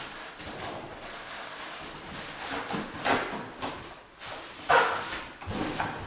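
Styrofoam packing blocks and cardboard being handled in a speaker box: irregular rubbing and scraping of foam against cardboard and the cloth wrapping, with the loudest scrape about five seconds in.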